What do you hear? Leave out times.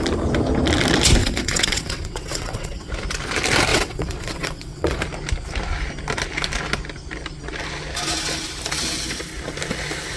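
Plastic bag of bird seed rustling while seed is poured into a window-mounted bird feeder.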